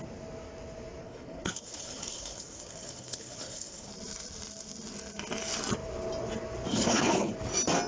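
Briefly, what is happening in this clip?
Stick (arc) welding: the electrode's arc crackling and hissing in runs.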